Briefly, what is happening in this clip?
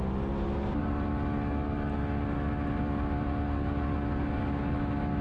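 Turbocharged Polaris RZR side-by-side engine running at steady revs on the trail.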